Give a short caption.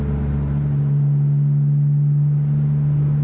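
BMW E46 M3's straight-six with a BimmerWorld race exhaust and resonator droning steadily at highway cruise, heard from inside the stripped-out cabin: one constant low note with road noise over it.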